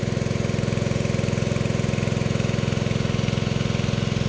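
Small engine-driven water pump running steadily at a constant speed, feeding the spray-tape irrigation.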